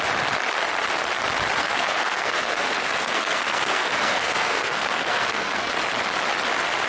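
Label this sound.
rain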